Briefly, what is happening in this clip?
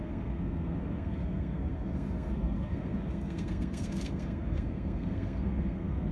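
Airbus A321 cabin noise while taxiing: a steady low drone and rumble from the engines at low thrust, heard from inside the cabin.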